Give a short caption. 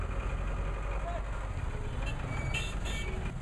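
Street traffic: vehicle engines running with a steady low rumble, amid the voices of a roadside crowd.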